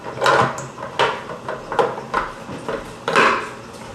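Hard plastic clicks and knocks from a Hot Wheels Ready to Race build-it-yourself toy car as its hood and engine parts are worked by hand: about six separate knocks, the loudest a little past three seconds in.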